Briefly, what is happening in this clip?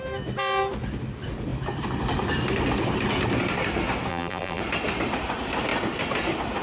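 A GE GEU-20 diesel-electric locomotive's horn finishes one blast.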